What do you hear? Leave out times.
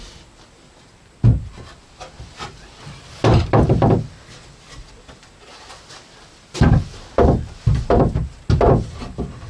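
Wooden knocks and thuds in a small plank-lined room as a hinged wall table and wooden stools are handled.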